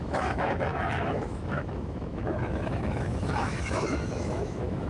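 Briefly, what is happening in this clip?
Motorcycle riding along a road: steady wind rushing over the microphone, with the engine and road noise underneath.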